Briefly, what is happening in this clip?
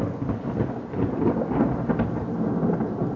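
Thunder rolling after a lightning strike.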